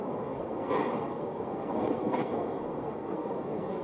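Steady rush of a shallow river flowing over rocks, with a brief higher sound about a second in and two light knocks around two seconds in as a kayak is pushed off the gravel bank and paddled out.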